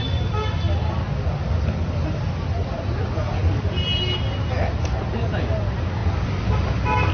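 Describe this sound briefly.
Steady low rumble of city street traffic, with a few brief car horn toots.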